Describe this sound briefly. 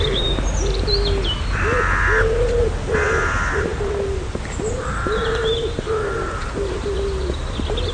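Birds calling among trees.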